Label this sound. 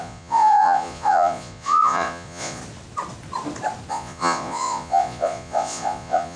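puppy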